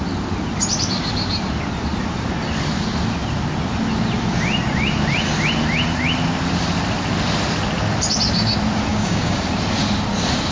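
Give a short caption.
Birds singing.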